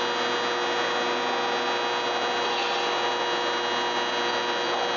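Steady electrical hum with several high whining tones from a parked, powered-up Nagoya Municipal Subway 2000 series train and the station's equipment, unchanging throughout.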